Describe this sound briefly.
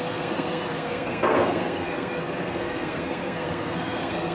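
Steady machinery hum of a large car ferry, heard from its open upper deck, holding several steady tones.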